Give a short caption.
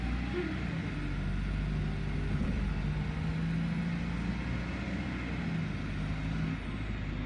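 A vehicle's engine running, a steady low hum over a constant rushing noise.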